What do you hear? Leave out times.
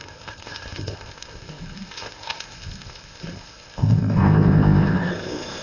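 Scuba regulator breathing underwater.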